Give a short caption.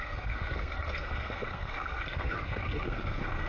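Muffled underwater sound picked up by a GoPro HD Hero inside its waterproof housing in a swimming pool: a steady low rumble of water with small scattered clicks, and faint muffled voices.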